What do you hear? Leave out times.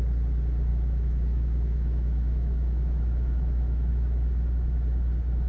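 Ram pickup's Cummins inline-six turbo-diesel with a straight-piped exhaust, heard from inside the cab while driving: a low drone that steps up and down in pitch several times.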